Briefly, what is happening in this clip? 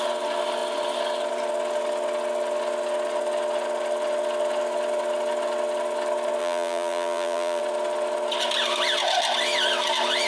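Metal lathe running with a steady whine as a turning tool cuts a spinning acrylic pipe-stem blank.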